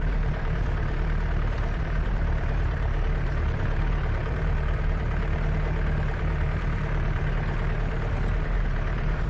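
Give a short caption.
Jeep engine running steadily under load, loud throughout, as the jeep climbs a rough, rocky mountain track in four-wheel drive.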